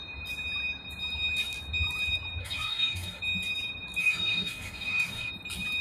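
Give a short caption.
A steady high-pitched whine runs throughout.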